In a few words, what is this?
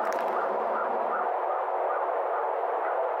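paper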